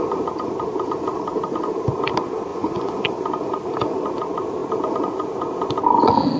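Steady background hum with scattered soft clicks. About six seconds in, a sharp click and then a thin, high-pitched squeal from an infant long-tailed macaque, held steady to the end.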